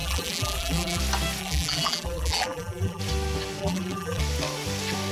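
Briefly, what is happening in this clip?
Pork, shrimp and sliced onion sizzling in oil in a frying pan as they are stir-fried with chopsticks, the bánh xèo filling being partly cooked.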